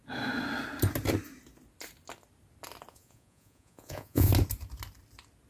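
The plastic and metal parts of a motorised folding wing mirror's fold mechanism being handled and fitted together by hand: rustling and scattered small clicks, with a louder thump about four seconds in.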